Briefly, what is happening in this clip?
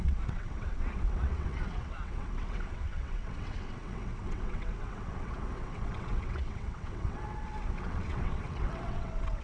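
Wind rumbling on the raft-mounted camera's microphone while paddles dip into calm river water around an inflatable raft, with faint, indistinct voices now and then.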